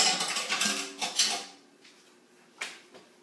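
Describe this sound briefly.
Proctor Silex electric hand mixer running steadily with its beaters in cake batter.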